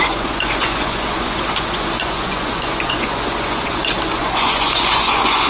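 A man eating oyakodon from a ceramic bowl with wooden chopsticks: chewing, with scattered sharp clicks of the chopsticks against the bowl, then a louder noisy sound about a second long near the end.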